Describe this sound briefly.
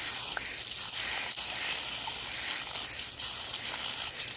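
Water jetting from a garden hose and splattering onto grass, a steady hiss with many small irregular ticks.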